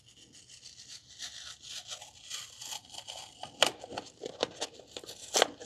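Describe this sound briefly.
Blue painter's tape peeling off the cylinder head and shop towels rustling and crumpling as they are folded up, in uneven bursts with a couple of short pauses.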